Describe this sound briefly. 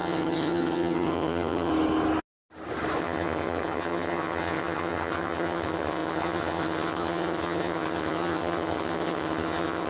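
Yamaha 9.9 hp four-stroke outboard running steadily under way, a constant engine hum over a rush of wind and water.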